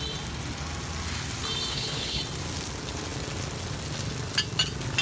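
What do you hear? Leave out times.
Bột chiên (rice-flour cake) frying in oil on a street cart's pan, a steady sizzle, with a few clicks of the spatula against the pan.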